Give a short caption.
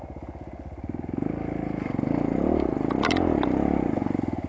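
Single-cylinder four-stroke enduro motorcycle engine running at low revs.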